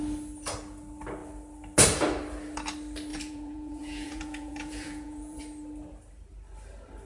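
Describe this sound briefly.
Metal clicks and clinks of a dual-clutch installation tool being handled on a DSG gearbox.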